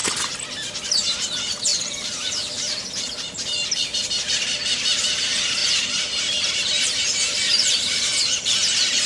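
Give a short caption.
Many small birds chirping and calling at once: a dense chorus of quick, high-pitched rising and falling chirps that keeps on throughout.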